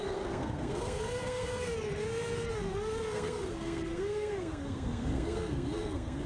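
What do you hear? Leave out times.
Immersion RC Vortex 285 racing quadcopter's four brushless motors and propellers whining in acro flight, heard from the onboard camera.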